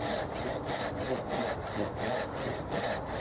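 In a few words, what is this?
knife on wood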